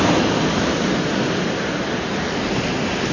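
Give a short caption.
Ocean surf breaking and washing up a sandy beach.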